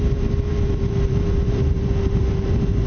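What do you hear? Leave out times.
FPV Raptor RC plane's electric motor and propeller running steadily in flight, a steady drone with a thin high whine above it, heard from the onboard camera under heavy wind rush on the microphone.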